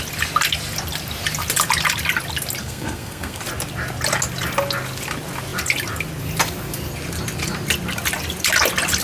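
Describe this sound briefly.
Water splashing and dripping in a plastic basin as hands wash raw beef tripe and other offal.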